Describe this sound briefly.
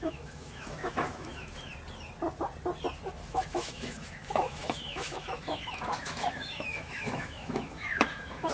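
A rooster and two hens clucking softly as they feed on rice, with a busy patter of quick beak taps as they peck from the dish.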